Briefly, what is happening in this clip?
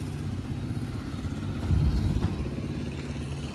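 Motorcycle engines running on the road outside, a steady low hum.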